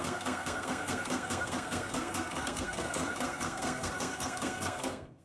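Ultra Trimmer bud-trimming machine running: a steady motor sound under a fast, even clatter. It starts abruptly and winds down about four and a half seconds in.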